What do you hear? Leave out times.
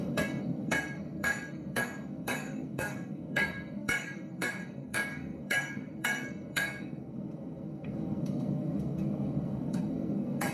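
Hand hammer striking red-hot angle iron on an anvil in several runs of quick blows with pauses between them, each blow ringing bright and metallic. A steady low rushing noise runs underneath.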